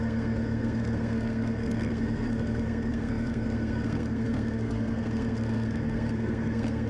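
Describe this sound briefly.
A motor vehicle's engine running steadily at road speed.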